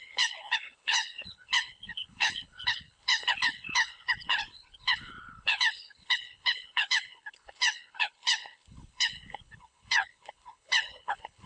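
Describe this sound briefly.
Eurasian coots calling.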